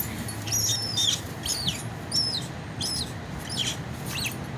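Squirrel, seized by a dog, giving a string of high-pitched distress squeals, about six short cries, some falling in pitch.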